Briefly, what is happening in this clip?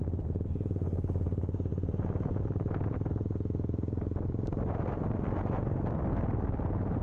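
Motorcycle engine running steadily while being ridden along the road.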